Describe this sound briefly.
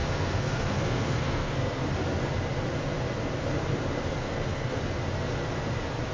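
Electric shuttle train running along snow-covered track: a steady low rumble and rushing noise from the moving train, with a faint steady high tone over it.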